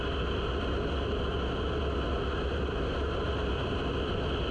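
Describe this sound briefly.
2023 KTM 500 EXC-F's single-cylinder four-stroke engine running steadily at highway cruising speed, mixed with a heavy low rumble of wind on the microphone.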